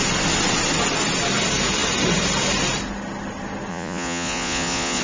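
Industrial sewing machine running steadily as it stitches a fabric shoe upper. It eases off for about a second just past the middle, then runs again.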